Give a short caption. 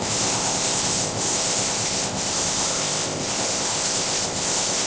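Airless paint sprayer's gun spraying dispersion paint through a 525 tip.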